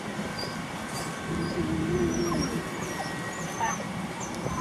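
A dog whining: one wavering whine about a second long, a little before the middle.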